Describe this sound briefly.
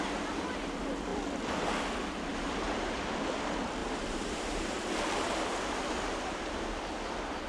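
Sea surf breaking and washing over a pebble beach in repeated swells, with wind buffeting the microphone.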